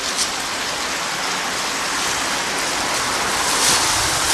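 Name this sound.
wind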